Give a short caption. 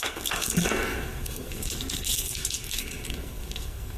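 Stiff outer insulation of a multi-wire cable being cut and scored open by hand, with scraping, crackling and sharp handling clicks at irregular intervals.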